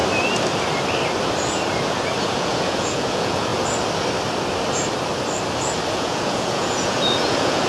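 Steady outdoor wind noise with small birds chirping briefly and intermittently over it.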